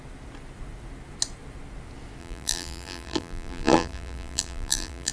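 Computer mouse clicking: a few scattered clicks, the loudest about three and a half seconds in, then a quicker run of clicks near the end.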